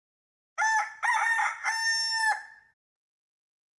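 A rooster crowing once, starting about half a second in: two short notes and then a long held note that cuts off sharply.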